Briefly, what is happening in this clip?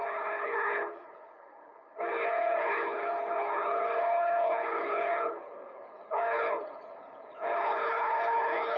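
Amtrak P42DC diesel locomotive's air horn sounding a chord of several steady tones in the standard grade-crossing signal: two long blasts, one short and one long. This is the warning sounded as a train approaches a road crossing.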